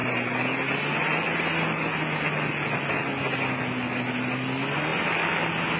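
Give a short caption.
Towing watercraft's engine running at a steady speed, its drone dipping in pitch and picking back up a few times, over the constant hiss of spray and rushing water at the stern.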